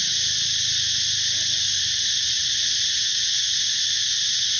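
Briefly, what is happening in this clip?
Insect chorus in forest: a steady, unbroken high-pitched drone.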